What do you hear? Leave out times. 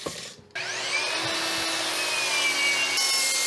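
Metabo HPT sliding compound miter saw cutting a 4x4 to length.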